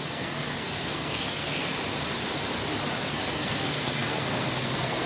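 A steady low hum under an even rushing noise: a bus engine idling at the curb.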